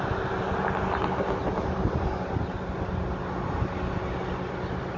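Diesel engine of a DSC-class shunting locomotive running steadily with a low hum. A few short knocks come about one and two seconds in.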